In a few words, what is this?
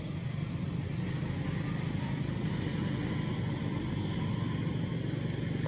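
engine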